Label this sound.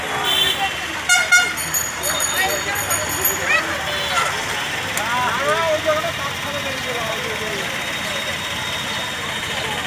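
traffic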